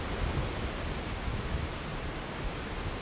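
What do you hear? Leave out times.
Steady wind rushing over the microphone of a camera worn by a paraglider pilot in flight.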